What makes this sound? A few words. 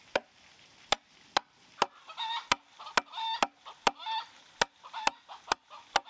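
machete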